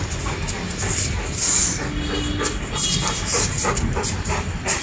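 Rottweiler panting in quick breaths, about two a second.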